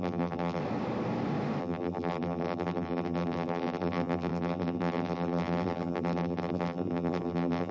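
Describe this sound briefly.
Cummins ISL 280 inline-six diesel engine of a 2012 Gillig BRT transit bus, running at a steady note as the bus travels, heard from inside the passenger cabin with road noise.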